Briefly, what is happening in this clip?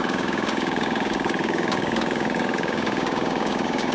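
Ferrari 72S tracked two-wheel tractor's Lombardini 510 single-cylinder diesel running steadily under load with a rapid knock, driving the rotary tiller through the soil.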